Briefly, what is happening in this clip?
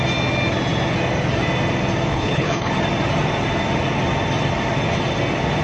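Cabin sound of a Hino AK8 intercity bus driving in heavy rain: a steady engine drone under a constant hiss of rain and wet tyres on the road.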